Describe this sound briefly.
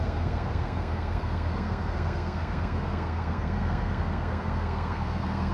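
BNSF diesel-electric road-switcher locomotive idling, a steady low engine drone with no change in speed.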